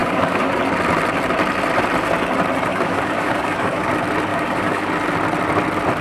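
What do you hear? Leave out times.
Motor-driven cast-iron meat grinder running steadily, its auger grinding bread into crumbs that fall through the cutting plate.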